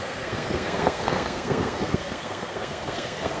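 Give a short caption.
Storm wind buffeting the microphone over the continuous wash and rumble of heavy surf breaking against a harbour wall, in gusts that come and go.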